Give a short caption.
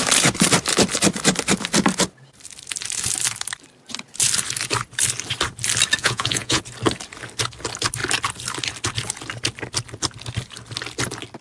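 Hands squeezing and kneading slime, making rapid crackling and popping that comes in loud spells.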